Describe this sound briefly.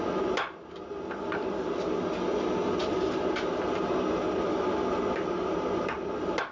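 Hand hammer striking red-hot nail stock on a small wrought-iron stump anvil with a spring-steel face, drawing out a taper.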